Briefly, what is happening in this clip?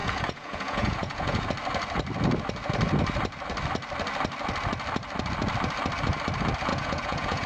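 Homemade single stationary engine, cast to the pattern of a 2 hp Ronaldson and Tippett N type, running steadily under the load of a washing-machine-motor alternator that is lighting a bank of bulbs.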